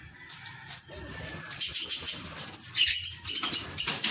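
Budgerigars chirping in quick runs of short, high calls, starting about two seconds in and busiest near the end.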